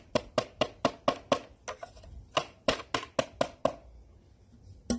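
Pestle pounding mint leaves in a small bowl used in place of a mortar: a fast, even run of sharp taps, about five or six a second, that stops a little over three seconds in.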